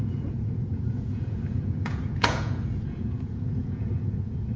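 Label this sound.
CD case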